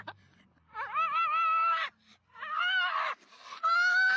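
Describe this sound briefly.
A husky-type dog yowling at the top of its voice.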